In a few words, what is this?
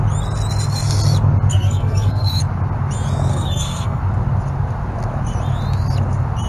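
bird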